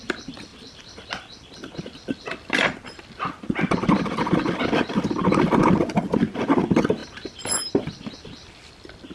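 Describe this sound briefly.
A small knife blade scraping and cutting around the rim of a rusty speaker's metal frame.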